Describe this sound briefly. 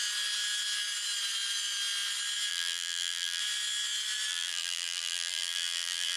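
Cordless 3-inch car polisher with a black waxing pad spinning up.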